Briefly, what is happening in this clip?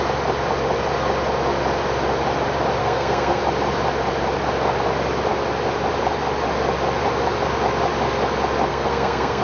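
Shantui crawler bulldozer's diesel engine running steadily under load as the dozer pushes a pile of soil with its blade.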